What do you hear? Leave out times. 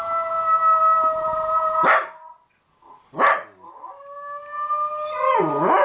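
Shetland sheepdog howling: a few short rising calls lead into a long held howl.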